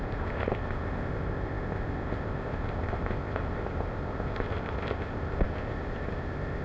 lake Alausas, Lithuania, ice
hydrophone between the broken ice on the lake